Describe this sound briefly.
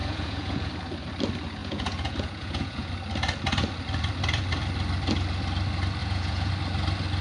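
Swaraj 855 FE tractor's three-cylinder diesel engine running steadily while it drives a rotavator through the field, with scattered sharp knocks over the engine hum.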